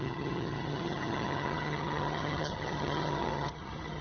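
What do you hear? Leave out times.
International Harvester 3788 2+2 tractor's diesel engine running steadily as the tractor drives across the field.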